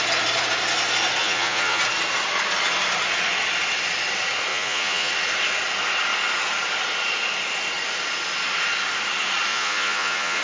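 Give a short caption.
Helibras AS350 B3 Esquilo helicopter's Turbomeca Arriel 2 turboshaft engine running on the ground.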